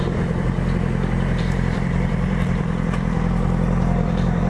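2007 Yamaha R6's inline-four engine, fitted with a Leo Vince aftermarket exhaust, running at a steady low engine speed with an even, unchanging note.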